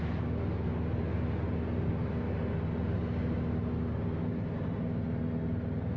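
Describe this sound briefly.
Piston engine and propeller of a high-wing single-engine light aircraft droning steadily in flight, heard inside the cabin.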